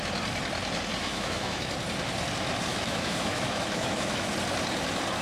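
Gmeinder diesel locomotive of a 600 mm narrow-gauge field railway running as it hauls a train of tipper wagons, its engine sound growing slowly louder as it approaches.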